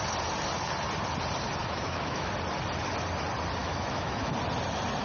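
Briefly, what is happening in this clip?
Steady road traffic noise from a city street, an even rumble and hiss with no distinct events.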